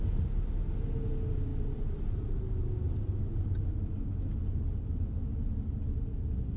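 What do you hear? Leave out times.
BMW Glas 3000 GT's V8 engine running steadily under way, heard from inside the cabin together with road and tyre rumble.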